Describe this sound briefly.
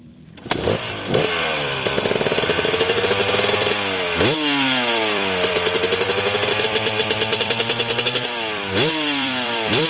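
Husqvarna TC250 250cc two-stroke motocross bike ridden hard on the track, the engine revving up and dropping back again and again as the rider accelerates, shifts and rolls off.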